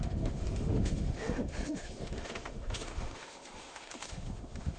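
Sea water splashing and sloshing against the side of a small wooden fishing boat as a hand dips into it, over a faint steady hum and low rumble.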